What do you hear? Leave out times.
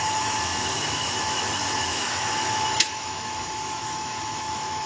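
Steady running hum of the vacuum emulsifying mixer's machinery.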